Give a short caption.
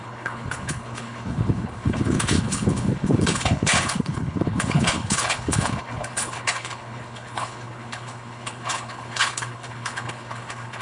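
Clicks and taps of a mechanical bathroom scale's sheet-metal housing and parts being handled and fitted together.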